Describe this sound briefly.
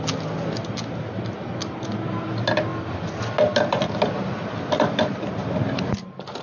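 Irregular clicks, taps and scrapes of hands and a screwdriver working on a water pump's plastic pressure controller and its fittings.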